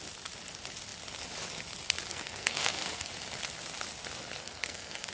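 Wood fire burning under an ear of corn roasting in its husk: a steady hiss with scattered sharp crackles and pops, swelling into a brief louder hiss about halfway through.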